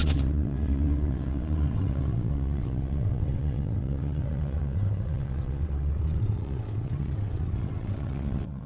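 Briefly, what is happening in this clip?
A four-engine World War II bomber's radial engines drone as it flies low past.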